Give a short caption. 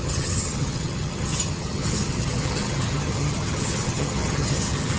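Intermodal freight cars rolling slowly past on the rails.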